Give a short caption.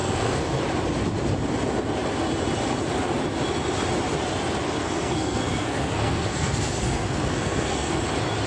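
Freight train of enclosed autorack cars rolling past close by: a loud, steady rumble of steel wheels on the rails.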